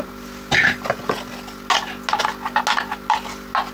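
Food processor's plastic blade and bowl being handled: a series of irregular sharp clicks and knocks as the blade is pulled out of the bowl and the bowl is moved.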